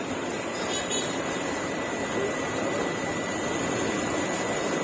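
Steady street ambience: a continuous, even rushing noise with faint voices mixed in, and a brief high chirp about a second in.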